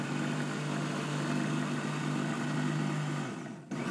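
A Sahara 750-watt mixer grinder's motor running at full speed, grinding ginger and onion with water to a paste in its stainless steel jar. Near the end it winds down briefly, then starts up again abruptly.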